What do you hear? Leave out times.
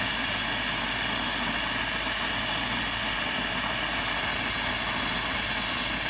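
Dry ice blasting gun's flat nozzle firing dry ice pellets in compressed air against a tyre, a loud, steady hiss that blasts the caked-on crust off the rubber.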